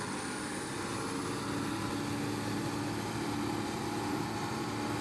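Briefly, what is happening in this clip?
TD15C crawler dozer's diesel engine running hard.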